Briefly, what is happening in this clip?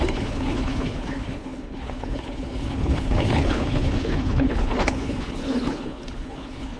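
Cross-country mountain bike riding fast down a rough dirt trail: tyres rumbling over the ground with scattered clicks and knocks of the bike rattling, and a steady hum underneath.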